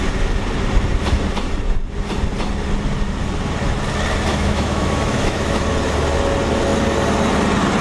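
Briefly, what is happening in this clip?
Passenger train passing close by: a continuous rumble with the clickety-clack of the coaches' wheels over the rail joints.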